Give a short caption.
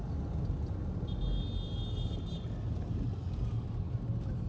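Steady low rumble of a car's engine and tyres heard from inside the cabin while driving slowly.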